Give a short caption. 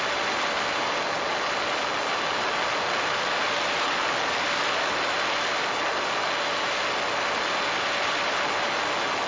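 Wind rushing over an RC model airplane as it glides.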